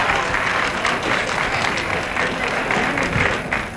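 Audience applauding in a large hall, a fairly faint, steady patter of many hands, with some crowd voices mixed in.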